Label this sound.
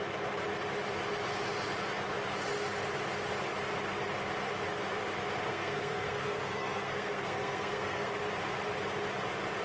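room hum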